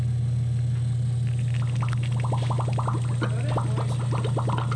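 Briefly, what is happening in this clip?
Small electric pump motor running with a steady low hum while drawing liquid through a hose.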